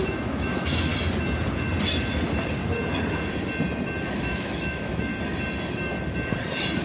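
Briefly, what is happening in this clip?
Freight train cars rolling past at close range.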